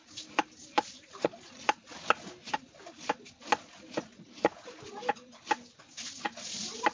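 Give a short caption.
Knife slicing bamboo shoots on a cutting board.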